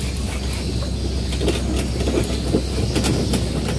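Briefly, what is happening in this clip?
A bamboo fishing rod swishes up sharply as the hook is set.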